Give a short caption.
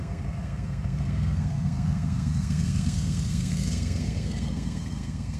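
Snowmobile engine running as the machine travels past.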